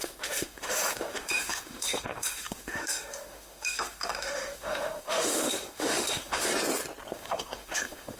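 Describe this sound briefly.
Close-miked noodle eating.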